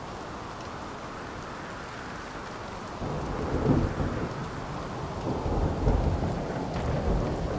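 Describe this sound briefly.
Thunderstorm.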